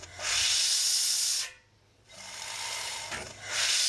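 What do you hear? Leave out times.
Steam engine running slowly, its steam exhausting in loud hissing puffs.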